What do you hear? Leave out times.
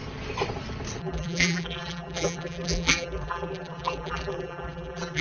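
Small stationary gas engines running.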